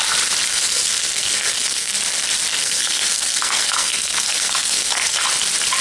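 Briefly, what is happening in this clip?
Sliced carrot, onion and minced garlic frying in hot ginger-infused oil in an electric wok at high heat.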